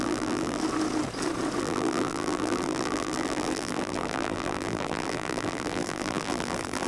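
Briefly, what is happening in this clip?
Honda ATC185S three-wheeler's single-cylinder four-stroke engine running at a steady, even pitch while it is ridden along a dirt trail.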